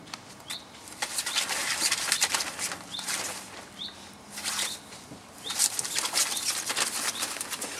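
Fabric play tunnel rustling and crinkling in bursts as a Dobermann puppy scrambles through it.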